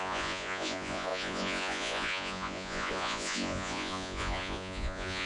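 Kayak paddling on calm water: short, irregular splashes and drips from paddle strokes, with water lapping at the hull.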